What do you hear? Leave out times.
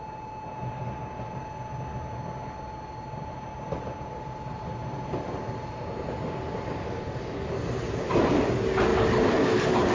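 Meitetsu 1700 series electric train coming by on the track. After a steady high tone.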